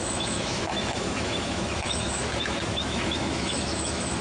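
Outdoor ambience with a steady background hiss and birds giving short, high chirps over and over. Three sharp clicks come in the first half.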